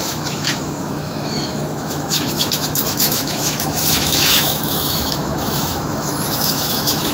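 Fillet knife scraping and cutting along the side of a golden trevally, scoring guide lines through the skin toward the center bone. A few light clicks come from handling on the cutting board.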